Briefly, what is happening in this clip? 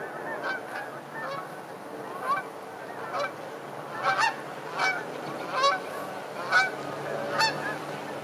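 A flock of geese honking.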